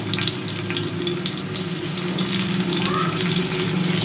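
Arbi (colocasia) leaf rolls sizzling and crackling as they fry in hot oil, over a low steady hum.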